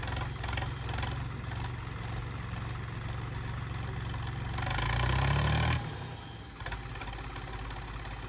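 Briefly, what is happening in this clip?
Diesel tractor engines labouring under heavy load in a tug-of-war pull.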